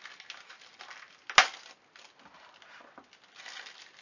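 A stack of paper journaling cards being handled and shuffled, with crinkly rustling, one sharp snap about one and a half seconds in, and a louder rustle near the end as the stack is set down.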